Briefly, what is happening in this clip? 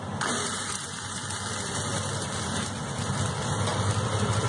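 Urad dal dosa batter sizzling on a hot tawa over a gas burner, a steady hiss with a few sharp clicks.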